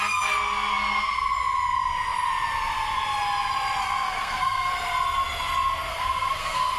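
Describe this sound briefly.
Fire engine siren wailing.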